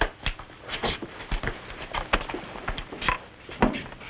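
Irregular light knocks and scuffs of people stepping and shifting on a wooden floor, in a small room.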